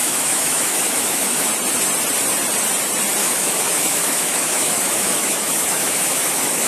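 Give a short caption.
Loud, steady rush of a waterfall and a stream in flood, swollen by cyclone rains, pouring through a rocky gorge.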